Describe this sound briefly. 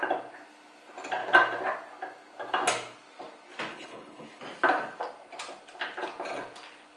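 Small metal parts and tooling being handled on a hand-operated cast-iron arbor press: an irregular string of metallic clinks and knocks.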